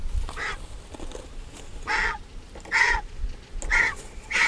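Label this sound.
bird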